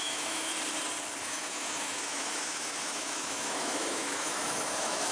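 Active 2.0 electric pressure washer rinsing a car: a loud, steady hiss of the water jet spraying the bodywork, with a faint steady hum of the pump motor under it.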